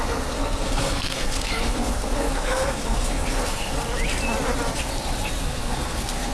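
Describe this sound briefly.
Insects buzzing steadily, with a few short, faint bird chirps now and then.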